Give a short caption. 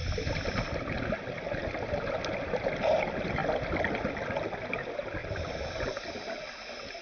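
Scuba regulator breathing heard underwater. A high hiss comes on each inhale, and gurgling bursts of exhaled bubbles follow in a slow repeating cycle.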